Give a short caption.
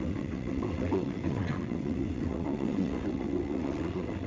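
Mugunghwa passenger train running on the line as it gathers speed after departure, heard from inside the carriage: a steady low rumble with wheels clicking over rail joints and points.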